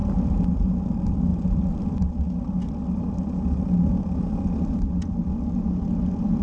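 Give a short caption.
Steady wind rumble on a bike-mounted camera's microphone while riding at speed, mixed with road-bike tyres rolling on asphalt.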